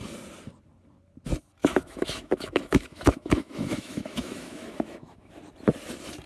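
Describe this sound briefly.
A cat scratching and scraping at the ragged edge of a hole in a cardboard box.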